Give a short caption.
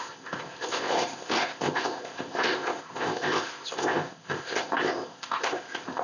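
Small dog chewing and knocking a plastic milk bottle about: irregular crackles, crunches and hollow plastic knocks.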